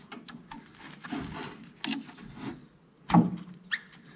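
Scattered light clinks and knocks of a hand wrench being fitted and worked on the water pump bolts of a White 2-70 tractor, with a louder knock about three seconds in.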